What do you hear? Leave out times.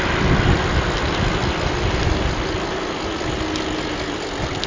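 A car passing close alongside.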